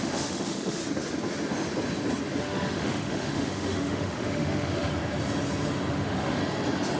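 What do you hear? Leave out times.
Freight cars of a manifest train, covered hoppers and tank cars, rolling past close by: a loud, steady rumble and clatter of steel wheels on the rails.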